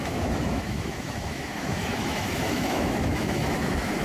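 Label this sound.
wind and surf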